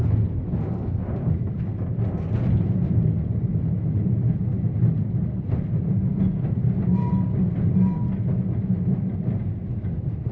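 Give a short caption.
Heritage electric tram running along its rails, heard from inside the wooden saloon: a steady low rumble from the motors and wheels, broken by frequent irregular clicks and knocks.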